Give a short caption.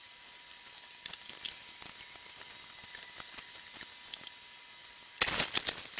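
Sped-up rustling, tapping and clicking of hands folding and sealing egg roll wrappers on a countertop.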